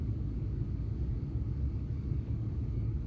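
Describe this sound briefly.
Steady low rumble of engine and airflow noise inside an airliner's cabin on final approach, with the landing gear extended.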